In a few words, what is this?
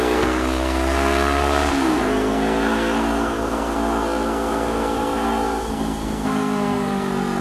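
motorcycle engine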